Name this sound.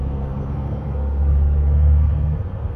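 car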